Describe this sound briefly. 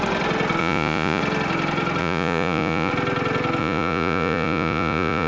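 Vintage tractor engine running steadily at idle, with an even, fast firing beat.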